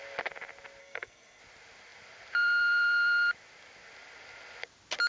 answering machine beeps clicks phone line hum april 95
Telephone static, clicks, beeps from answering machine. April 1995.
answering, beeps, machine, phone, telephone